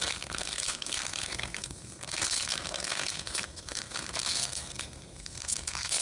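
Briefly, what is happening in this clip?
Foil trading-card booster pack wrapper crinkling as it is handled and pulled apart.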